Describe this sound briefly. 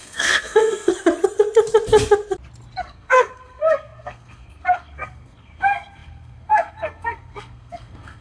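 Dog barking and yipping.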